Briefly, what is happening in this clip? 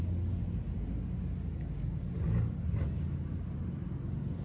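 BMW M3 and M4 with twin-turbo inline-six engines rolling slowly past one after the other, their exhausts giving a steady deep rumble. A few brief sharp clicks are heard over it.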